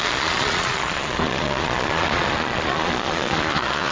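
Steady rushing hiss of a fire hose nozzle spraying a high-pressure water jet.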